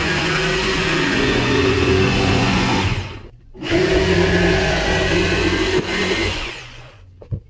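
Corded jigsaw cutting a round hole through a plywood panel. It runs for about three and a half seconds, stops briefly, then runs again for about three seconds and winds down.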